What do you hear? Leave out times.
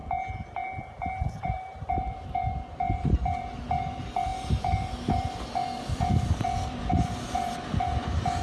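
Limited express Ariake, a JR Kyushu 787-series electric train, approaching and passing close by.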